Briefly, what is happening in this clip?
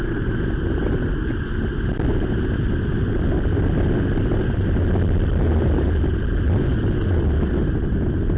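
Loud, steady low rumble of wind and road noise on a cyclist's camera while riding in city traffic, with vehicle engines mixed in.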